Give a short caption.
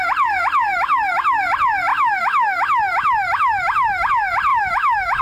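12-volt alarm siren sounding through a horn speaker, set off by breaking the dual beam sensor's beam.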